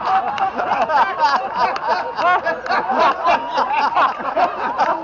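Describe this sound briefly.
Audience laughing, many voices overlapping at once.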